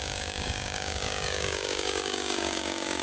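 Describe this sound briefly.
Model airplane's OS FS-26 Surpass single-cylinder four-stroke glow engine running in flight, propeller buzzing steadily.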